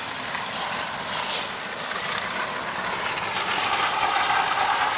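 A road vehicle passing or approaching on the street, its engine and tyre noise growing louder over the last couple of seconds.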